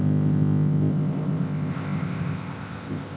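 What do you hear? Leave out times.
German shepherd chewing on a wooden stick.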